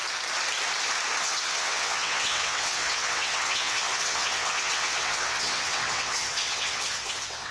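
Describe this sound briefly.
Audience applauding.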